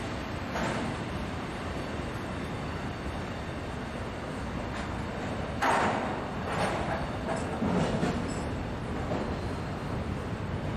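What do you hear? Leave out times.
Two double-stack intermodal container trains rolling past side by side, a steady rumble of freight cars on the rails.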